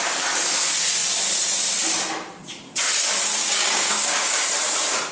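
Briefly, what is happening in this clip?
Compressed-air gun on a shop air hose, hissing loudly in long blasts with short breaks as it is worked over the car's primed body and door panel.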